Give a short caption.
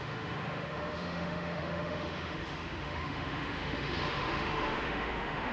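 A helicopter flying around overhead.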